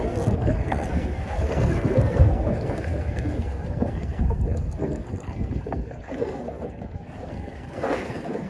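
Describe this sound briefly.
Wind buffeting the microphone on a small boat at sea: a steady, gusty rumble that rises and falls, with the sea's wash beneath it.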